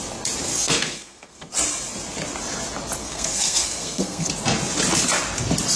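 Hard plastic parts scraping, rustling and clicking as a black plastic bumper bracket is pushed and worked into place in the red plastic body of a kids' ride-on toy truck, with a few sharp knocks near the start.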